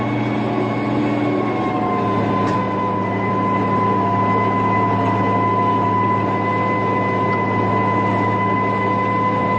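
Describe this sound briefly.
International Harvester 3588 2+2 tractor's six-cylinder turbo-diesel running steadily under load while pulling a disc through corn stubble, with a steady whine over the engine.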